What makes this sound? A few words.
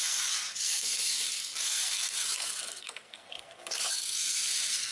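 robot arm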